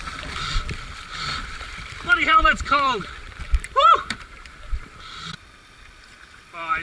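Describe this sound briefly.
Kayak running a rapid.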